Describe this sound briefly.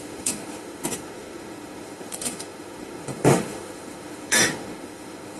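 Small metal spray-gun parts clicking and tapping as they are handled and fitted together by hand.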